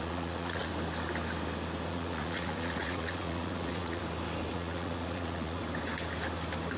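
Great Pyrenees puppy paddling in a stock tank of water, making a scattering of short splashes and sloshes. A steady low hum runs under it.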